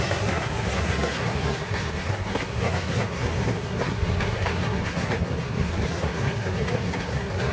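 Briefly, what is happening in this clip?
Mixed freight train of tank cars and boxcars rolling past at close range: a steady noise of steel wheels on rail with frequent clicking as the wheels cross the rail joints.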